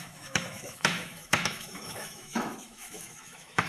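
Chalk writing on a blackboard: about six sharp taps as the chalk strikes the board, with short scratchy strokes between them.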